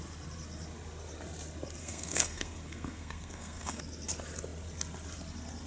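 Insects chirping faintly in a steady high-pitched pulsing, with a few sharp crackling clicks, the loudest about two seconds in and several smaller ones around three and a half to four and a half seconds in.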